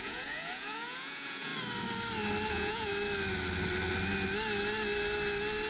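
Greenworks DigiPro battery chainsaw spinning up with a rising whine, then running steadily as its chain cuts into a log, the pitch dipping briefly twice as the chain bites.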